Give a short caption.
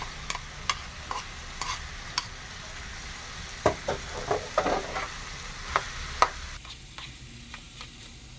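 Ground meat with diced carrots and potatoes sizzling in a frying pan while a spatula stirs it, with many sharp clicks and scrapes of the utensil against the pan.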